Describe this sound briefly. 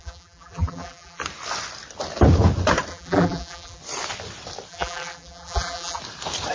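Irregular knocks, scrapes and splashes as an inflatable kayak and paddles are handled at a pebble shore while people climb out, with footsteps on the stones.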